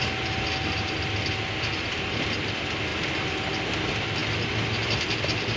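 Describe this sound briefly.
Boeing 777 on its takeoff roll, heard from the flight deck: steady engine noise at takeoff thrust with the rumble of the wheels on the runway and repeated clicks and rattles as the aircraft accelerates.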